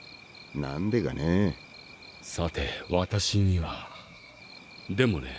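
Crickets chirping steadily in the background under short lines of Japanese anime dialogue spoken by two men.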